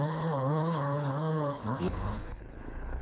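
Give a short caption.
Hard enduro dirt bike engine revving up and down in quick waves as the rider works the throttle climbing a steep, loose dirt slope.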